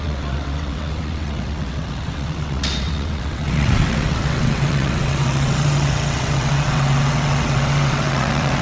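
Steady motor-vehicle engine hum with street traffic noise. It grows louder and fuller about three and a half seconds in and then holds steady.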